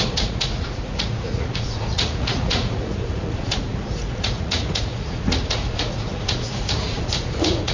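Chalk writing on a chalkboard: a run of irregular sharp taps and short scratches as the chalk strikes and drags across the board.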